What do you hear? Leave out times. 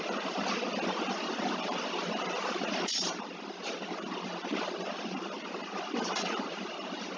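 Steady, hiss-like background noise coming through a video-call microphone, broken by a handful of sharp clicks.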